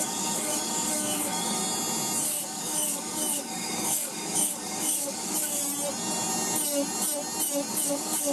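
Electric nail drill running with a rounded bit, grinding the gel off an artificial fingernail. Its whine wavers as the bit bites, with short scratching strokes about three times a second from a couple of seconds in.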